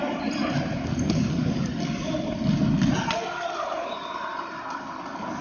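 Echoing sports-hall sound of an indoor futsal game: scattered sharp knocks of the ball being kicked and distant voices of players calling out, over a low rumble that drops away about three and a half seconds in.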